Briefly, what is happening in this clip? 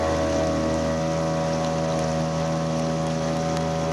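Small boat's motor running at a steady cruising speed, an even drone that holds without change.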